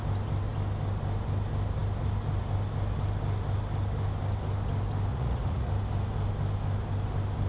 Limburg Süd, ICE Bahnhof / station - Bahnsteigende / platform end, ICE3 high speed train passing
am Ende des Bahnsteigs, Atmo, Klimaanlage eines Gebäudes in der Nähe
Der Bahnhof ist viergleisig ausgebaut. Die beiden mittleren Gleise dienen als Durchfahrtsgleise und sind in fester Fahrbahn ausgeführt. Durchfahrende ICE können den Bahnhof darauf ohne Geschwindigkeitsverminderung mit bis zu 300 km/h passieren, während haltende Züge über Weichen die beiden Außenbahnsteige mit 100 km/h anfahren. Eine Brücke, die von beiden Bahnsteigen mit je einer Treppe und einem Aufzug erreicht werden kann, überspannt die Gleisanlage und ermöglicht den Zugang zu Gleis 4 (Züge Richtung Köln).
platform end, ambient, aircon of a nearby building
The station is served by regular InterCityExpress services. Due to Limburg's relatively small size, passenger traffic is rather low, although commuters to Frankfurt am Main value the fast connections. Some 2,500 people use the station daily.